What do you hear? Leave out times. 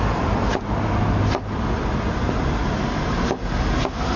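A large kitchen knife slicing through watermelon and knocking on a wooden cutting board: about eight sharp knocks at uneven intervals. Steady street traffic noise runs underneath.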